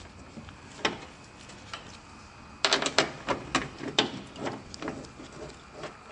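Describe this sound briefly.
Scattered light metallic clicks and taps of small parts being handled.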